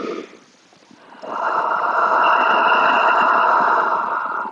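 A deep yogic breath: a short, faint inhale through the nose, then, about one and a half seconds in, a long audible exhale through the mouth lasting about three seconds, a releasing sigh.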